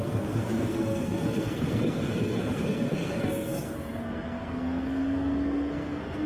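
Bernese Oberland Railway electric train running, with a steady rumble of wheels on rail. After a change about halfway through, an electric motor whine rises slowly in pitch.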